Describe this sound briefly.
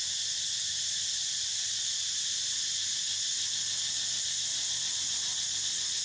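Steady insect chorus: a continuous high-pitched buzz that holds the same level throughout, with no break.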